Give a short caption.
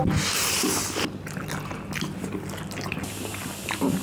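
Close-miked eating of spicy instant noodles with chopsticks: wet chewing and mouth smacks.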